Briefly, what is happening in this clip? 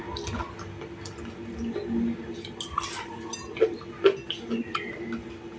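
A person eating crispy fried tahu bakso with rice: quiet chewing with scattered light clicks and taps of utensils on a plate, over a steady low hum.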